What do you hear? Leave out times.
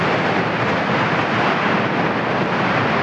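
Cumbre Vieja volcano's erupting vent giving off a continuous rushing roar as it jets out ash and gas.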